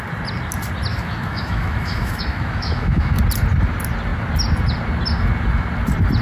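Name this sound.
bird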